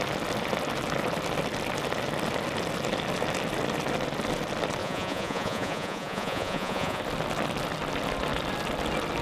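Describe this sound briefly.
Sukiyaki sauce and ingredients simmering in a cast-iron pot: a steady, dense sizzle and bubble.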